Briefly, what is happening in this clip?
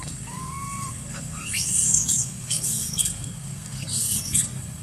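Young macaques screaming.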